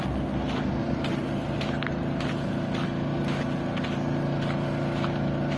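Footsteps on gravel at a walking pace, about two a second, over a steady low engine hum from vehicles.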